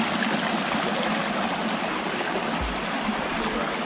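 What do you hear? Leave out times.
Steady rush of a mountain stream or small cascade, an even wash of water noise.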